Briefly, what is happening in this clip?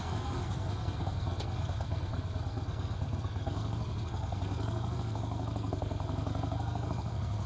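Harley-Davidson Sportster XL 1200 Custom's air-cooled V-twin engine running, a steady low drone whose pitch rises and falls a little as the revs change.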